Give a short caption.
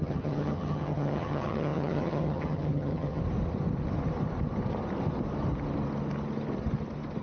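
Wind buffeting the microphone over the road rumble of an electric skateboard in motion.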